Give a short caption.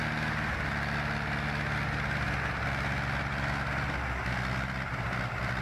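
Small farm tractor's diesel engine running at low revs as it drives over forest ground.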